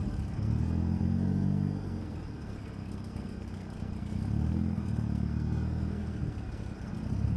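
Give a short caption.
Diesel locomotive air horn sounding the long, long, short, long grade-crossing signal. The last blast is held longest and rises slightly in pitch.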